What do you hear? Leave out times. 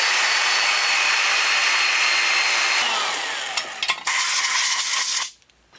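Electric hand drill spinning a drum grinder on a rod inside the bore of a cast-iron cylinder casting, grinding out leftover casting sand: a steady motor whine over harsh grinding.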